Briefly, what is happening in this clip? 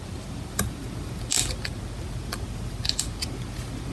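A scalpel blade cutting and scraping at the plastic body of a Dallas DS1216 SmartWatch clock module: a dozen or so short, sharp clicks at irregular intervals as the blade bites and snaps through, with faint scraping between them.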